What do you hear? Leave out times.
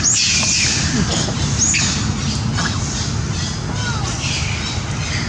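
Two short harsh animal squawks.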